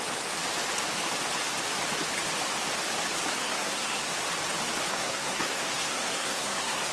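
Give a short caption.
Steady rush of falling and flowing water from a small hot-spring waterfall and stream.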